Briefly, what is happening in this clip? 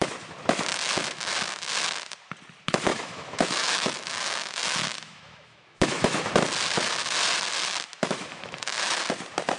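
Aerial firework shells bursting in quick succession, many sharp bangs close together.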